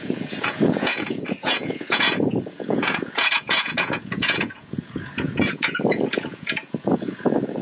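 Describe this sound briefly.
Steel parts of a homemade bar bender knocking and clinking as the bending arm and a pipe lever are fitted over its steel pin: a run of irregular metallic clicks and clanks.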